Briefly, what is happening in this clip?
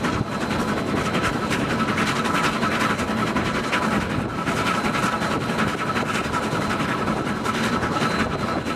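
Vehicle driving along a gravel track, heard through an open door: a steady engine drone and road noise with constant rattling and clicking.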